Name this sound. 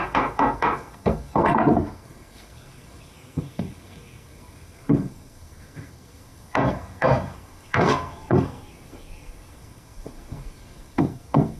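hammer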